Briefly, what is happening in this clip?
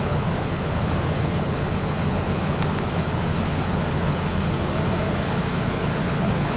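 Narrowboat engine running steadily at low speed, a deep even hum.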